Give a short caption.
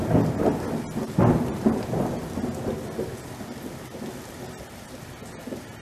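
Thunder rumbling over steady rain.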